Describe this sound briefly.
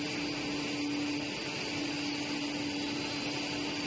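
Four-screw cast stretch film extrusion line running: a steady, loud machine hum with a constant mid-pitched tone over a hiss.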